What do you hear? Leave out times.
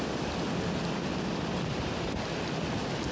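Heavy wind-driven rain, a steady rushing hiss.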